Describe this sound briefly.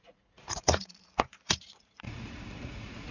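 Plastic objects cracking, snapping and crunching as they are crushed under a car tyre, in several separate bouts.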